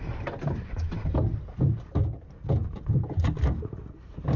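Irregular dull thumps and knocks on a fibreglass boat deck, about two a second, with a louder knock near the end.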